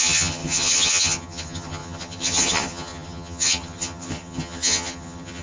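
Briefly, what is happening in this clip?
Wire crab ring rattling and scraping on wooden pier planks as it is shaken and tipped to get a crab out.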